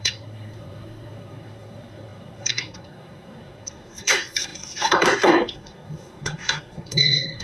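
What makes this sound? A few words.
multimeter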